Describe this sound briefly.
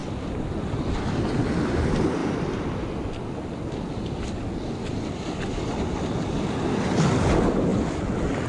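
Ocean surf breaking and washing up the beach, with wind buffeting the microphone.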